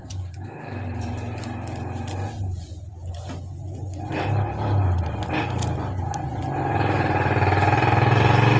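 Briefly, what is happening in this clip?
Road traffic.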